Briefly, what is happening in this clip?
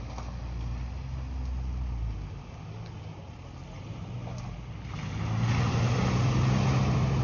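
Motor vehicles at a flooded ford.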